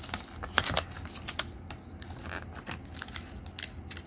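Clear plastic blister packaging handled in the fingers, giving irregular sharp plastic clicks and crackles, most of them clustered about a second in.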